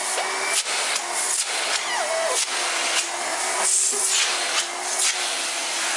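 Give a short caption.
Miele Silverstar S280i canister vacuum cleaner (1200 W) running steadily. The motor's pitch shifts down and back up several times as its power setting is changed, and short clicks from handling and button presses come in here and there.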